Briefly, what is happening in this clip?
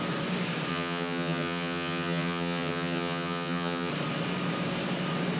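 Handheld electric sander working a wooden stair tread.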